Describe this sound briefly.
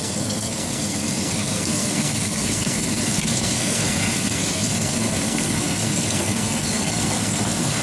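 Water from a kitchen faucet running steadily into a black stainless steel workstation sink.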